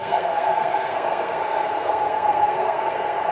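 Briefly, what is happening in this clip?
Front-load washing machine filling.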